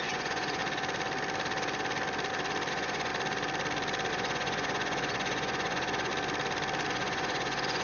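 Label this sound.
machine hum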